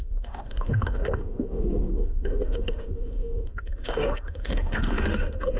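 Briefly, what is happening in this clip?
Water splashing and sloshing in irregular surges, over a steady low rumble.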